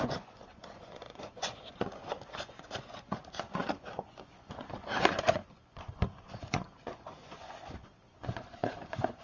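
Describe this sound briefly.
Cardboard box and plastic packaging being handled and opened.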